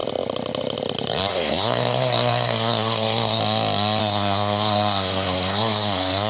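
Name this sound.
chainsaw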